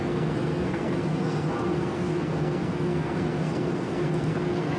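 Cabin noise inside an Airbus A320-family jet airliner taxiing: the engines running at idle thrust, a steady loud rush with a constant low hum.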